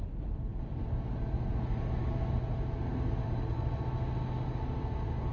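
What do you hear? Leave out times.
HO scale model coal train rolling past on the layout track.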